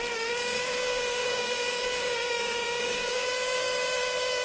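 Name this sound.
engine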